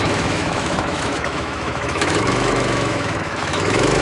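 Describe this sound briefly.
Go-kart's small gas engine running as the kart is driven.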